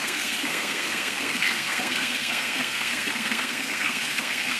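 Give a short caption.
Steady trickling, bubbling water in a plastic tub holding koi, a constant even wash of sound with a few small ticks.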